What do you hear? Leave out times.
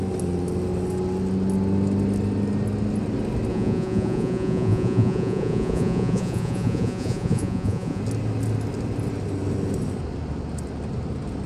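Car engine and road noise heard from inside the cabin while driving.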